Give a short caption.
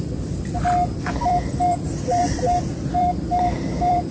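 Minelab Equinox 600 metal detector sounding its target tone.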